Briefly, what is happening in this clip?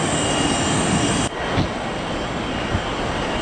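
Jet engine noise of a Boeing 777-200ER landing: a steady, loud rumble with a thin high whine on top.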